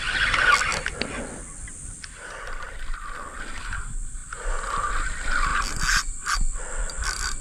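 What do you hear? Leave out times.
Fishing reel being wound in stop-start spells, its gears giving a clicking, rubbing rasp, over a steady high-pitched hum.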